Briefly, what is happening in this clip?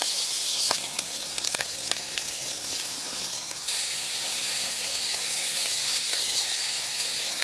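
Meat sizzling as it cooks, a steady high hiss that grows louder and softer a few times.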